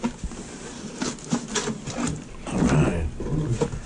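Cardboard rustling, scraping and knocking as a boxed RC truck is handled and lifted out of a cardboard shipping carton, with a louder brief sound about three seconds in.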